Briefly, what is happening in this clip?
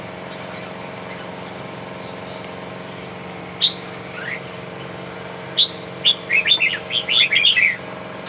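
Caged red-whiskered bulbuls chirping in short bursts of quick rising and falling notes.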